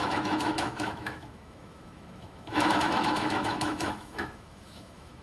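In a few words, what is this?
Stirling engine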